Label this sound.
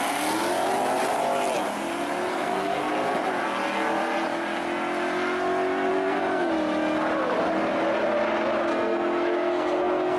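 race car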